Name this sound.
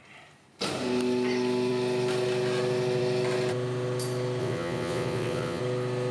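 honing machine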